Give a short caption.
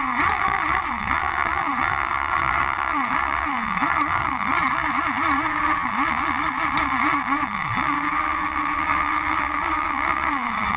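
Thunder Tiger EB4S3 nitro buggy's OS V-Spec 3.5 cc glow engine running at high revs, its pitch dropping and climbing back again and again as the throttle is lifted and reapplied.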